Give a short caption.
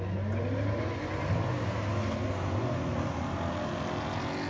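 Drag-racing cars' engines revving and accelerating hard, the pitch climbing again and again as they pull through the gears.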